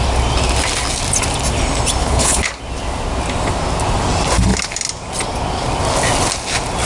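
Kick-starting a Honda 350 twin with its electric starter removed: two heavy thumps of the kick lever about two and a half and four and a half seconds in, the second the louder, and the engine does not catch.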